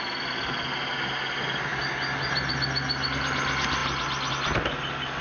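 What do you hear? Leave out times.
iRobot Roomba 770 robot vacuum running.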